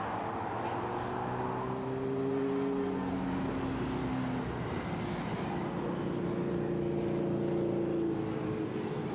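A stream of motorcycles in a convoy passing below, several engines at once, their tones sliding slowly in pitch as they go by, over constant road noise.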